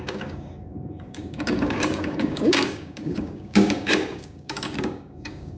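Lawn mower's black tubular handle sections being worked together by hand: an irregular run of clicks, knocks and scraping rattles as the tubes and their fittings are pushed into place.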